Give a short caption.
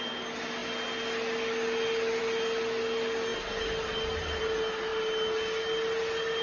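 Hoover FloorMate wet floor scrubber running as it is pushed over a hardwood floor: a steady motor whine over a hiss.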